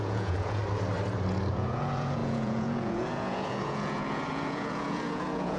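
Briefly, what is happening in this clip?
Several stock car engines running at racing speed, their pitch rising and falling together as the cars go through the turns and straights.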